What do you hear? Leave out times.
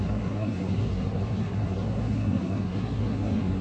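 Steady low mechanical hum of the room's background drone, even in level with no strokes or changes.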